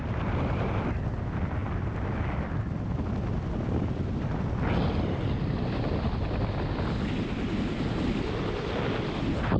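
Freefall air rushing past the skydiver and buffeting the microphone, a steady dense roar. About a second before the end it cuts off sharply as the parachute opens, and rapid flapping of canopy fabric follows.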